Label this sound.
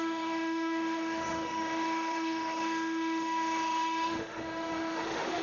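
conch shell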